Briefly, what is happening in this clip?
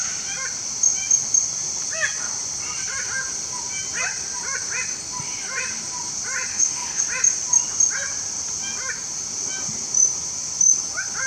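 Male red bird-of-paradise calling during its courtship display.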